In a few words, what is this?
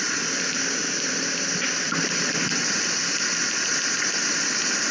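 background noise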